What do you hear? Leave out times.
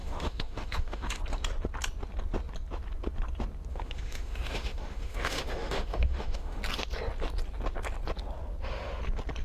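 Close-miked biting and chewing of a large glazed, waffle-patterned cookie: irregular crunches and crackles go on throughout.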